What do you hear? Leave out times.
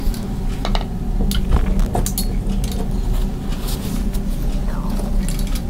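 Scattered light clicks and taps of paintbrushes being handled and picked out from among others, over a steady low hum.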